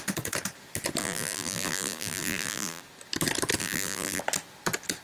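Typing on a computer keyboard: quick runs of key clicks, a short pause about three seconds in, then more keystrokes, ending with two separate key presses near the end.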